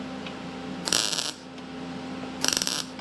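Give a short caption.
MIG welder tack-welding thin sheet steel.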